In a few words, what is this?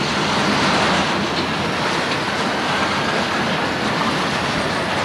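locomotive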